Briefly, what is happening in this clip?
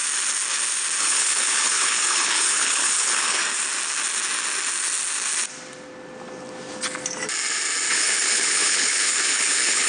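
Gasless flux-cored MIG welding with 0.9 mm wire on a steel pipe, the arc crackling steadily.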